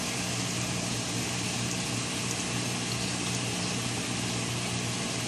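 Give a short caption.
Aquarium pump humming steadily.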